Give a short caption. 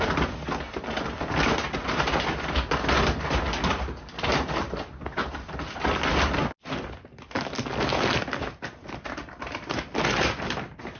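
A thick duvet and bedding rustling and crumpling as they are gathered up, folded and pushed into a laundry bag.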